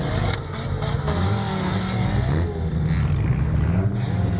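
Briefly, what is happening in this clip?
Several wreck-race cars' engines revving hard on a dirt track. The engine pitch rises and falls again and again as the cars accelerate and lift off, several engines overlapping.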